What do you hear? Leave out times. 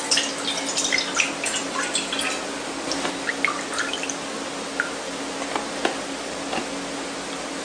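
Milk poured from a carton into a porcelain teacup, trickling and splashing in spells with a few stray drips.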